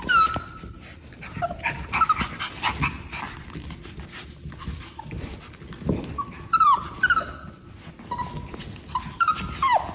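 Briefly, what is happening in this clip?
Young teddy bear puppies whining and yipping as they play, in short high cries that slide down in pitch, scattered throughout.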